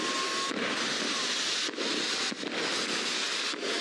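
Fireworks crackling and bursting in a dense, continuous barrage.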